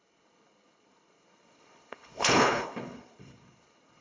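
A golf driver striking a teed ball: one sharp, loud crack of impact about two and a half seconds in, dying away quickly, followed by a few faint knocks.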